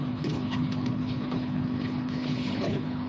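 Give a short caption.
Steady low hum of workbench equipment, with scattered light clicks and taps as small tools and parts are handled on the bench.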